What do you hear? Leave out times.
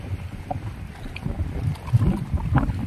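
Gusty wind rumbling on the microphone over choppy open sea, with water lapping and a few faint clicks.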